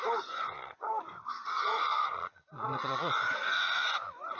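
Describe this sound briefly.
Wild boar squealing loudly in long, harsh screams, broken by short gaps, as tracking dogs hold it by force.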